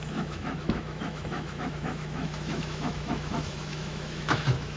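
Honeybees humming steadily as the wooden top cover is lifted off the hive, with a knock of wood about a second in and another near the end.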